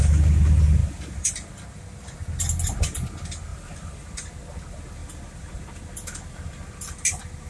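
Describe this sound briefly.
Car engine and drive noise heard from inside the cabin of a 1965 Pontiac.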